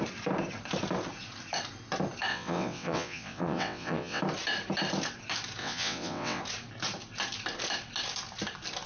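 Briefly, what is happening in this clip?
Irregular clinks, taps and scrapes of kitchen utensils and dishes on a counter, with sharper knocks scattered throughout.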